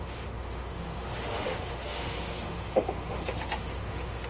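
A fishing boat's engine hums low and steady under water splashing and trickling along the hull, with a few small knocks about three seconds in.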